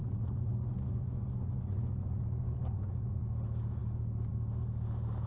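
A loud, steady low mechanical hum, as from a running engine or machinery, with faint crinkling of plastic donut packaging handled in gloved hands.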